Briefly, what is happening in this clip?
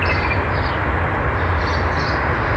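A cat chewing wet food: many faint, quick clicks over a steady low outdoor rumble.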